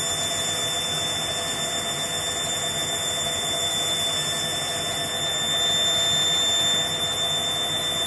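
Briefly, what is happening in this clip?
Hoover front-loading washing machine spinning at a steady speed, with a high, steady motor whine over a rushing drum noise. The drum is full of detergent foam, so this spin is running under the machine's suds-lock for excess suds.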